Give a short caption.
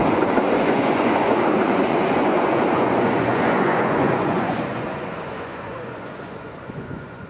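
A diesel-hauled express passenger train passing through a station at speed.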